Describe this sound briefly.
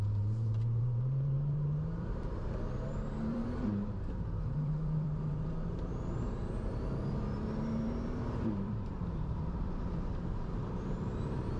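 The 1978 Alpina B7 Turbo's turbocharged straight-six accelerating up through the gears.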